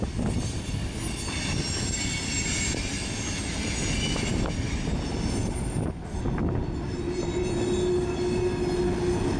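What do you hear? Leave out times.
Freight cars of a mixed freight train rolling past close by: a continuous rumble of steel wheels on rail with high-pitched wheel squeal.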